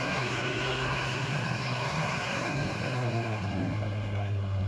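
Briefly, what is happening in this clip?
Off-road 4x4 engines running hard under load, revving up and down, as two vehicles climb through mud coupled together, one towing the other.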